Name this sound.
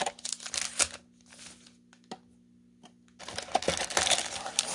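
card pack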